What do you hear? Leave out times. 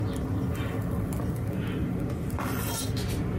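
Metal spoon scooping chocolate mousse, clinking and scraping lightly against the steel bowl and plate: a few soft clicks.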